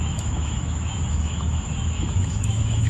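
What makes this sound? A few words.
crickets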